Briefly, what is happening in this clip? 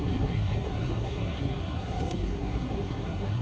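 Heavy-haulage road convoy moving slowly: the prime-mover truck and its multi-axle trailer carrying a railcar body, with an escort van. A steady low engine and tyre rumble.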